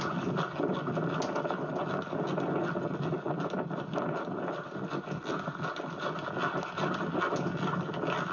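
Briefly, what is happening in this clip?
Noisy camcorder audio from a horse being ridden, heard through a television speaker.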